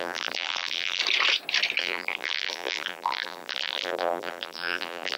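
Paper crackling and rustling as a letter and a small envelope are handled, a quick irregular run of crisp crackles.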